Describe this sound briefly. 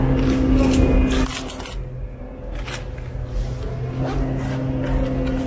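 Low, steady machine hum with a few faint clicks scattered through it.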